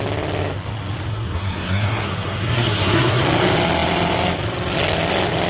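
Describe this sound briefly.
Several demolition derby cars' engines running together and revving up and down as they drive around the dirt arena, with occasional bangs and crunches of cars ramming each other.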